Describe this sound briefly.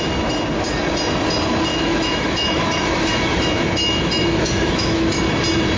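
Locomotive air horn of a Norfolk Southern GE AC44C6M blowing one long, steady chord as it reaches a grade crossing, over a mechanical crossing bell ringing steadily.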